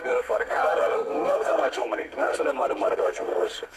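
Speech only: a voice talking continuously in a language the recogniser did not transcribe, with nothing else standing out.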